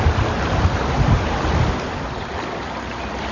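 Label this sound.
stream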